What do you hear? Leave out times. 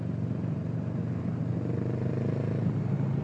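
Honda CBR500R's parallel-twin engine running on the move, its revs rising and falling several times, heard muffled through a microphone in the rider's pocket.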